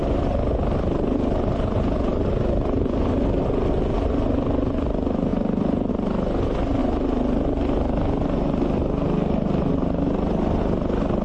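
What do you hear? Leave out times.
Helicopter hovering at close range, its rotor and engine noise a loud, steady din with a slow pulsing throb.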